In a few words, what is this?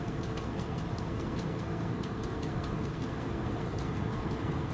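ticking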